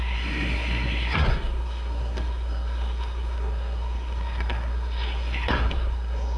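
A sliding-door flip lock's clear plastic arm being flipped and knocking against the door frame: two sharp plastic clicks about four seconds apart, with a few fainter ticks between, over a steady low hum.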